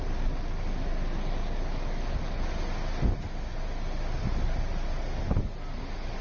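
Storm waves surging and breaking against a pier in a rough sea, with strong wind buffeting the microphone in gusts.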